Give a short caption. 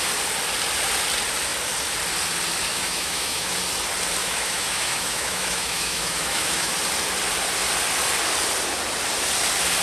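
Garden hose spray wand hissing steadily as it showers water onto soil.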